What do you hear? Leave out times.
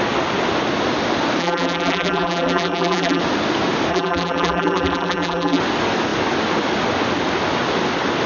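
Whitewater of a fast mountain river rushing over logs and rocks: a steady, loud rush of water.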